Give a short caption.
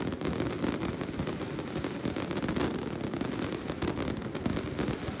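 Fireworks display going off in a dense, continuous barrage, with many bangs and crackles overlapping; it is the closing stretch of the show.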